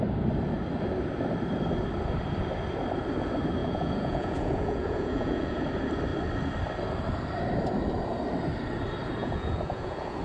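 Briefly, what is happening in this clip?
Steady rumbling roar of wind and traffic.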